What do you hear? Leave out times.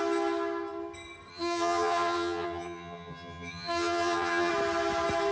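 A Caltrain locomotive's air horn gives one long blast.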